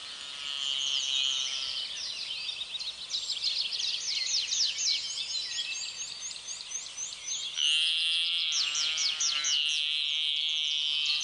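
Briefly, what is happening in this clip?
High-pitched animal calls: rapid chirping trills throughout.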